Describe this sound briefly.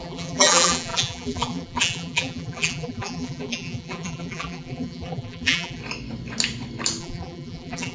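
Metal spoon and chopsticks clinking and scraping against a stainless steel bowl.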